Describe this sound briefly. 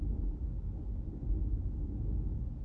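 Low, steady rumble of a car driving along a road: road and wind noise.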